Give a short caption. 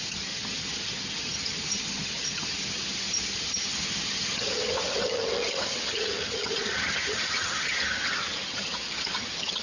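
German Shepherd lapping water from a stainless-steel bowl: a long, quick run of wet laps.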